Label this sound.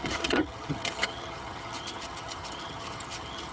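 knocks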